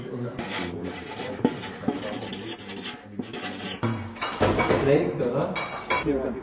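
Dishes and cutlery clinking and clattering in irregular knocks, with indistinct voices chattering underneath.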